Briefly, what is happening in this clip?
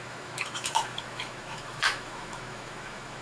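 Bubble gum being chewed with the mouth open.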